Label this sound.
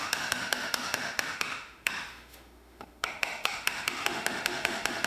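chisel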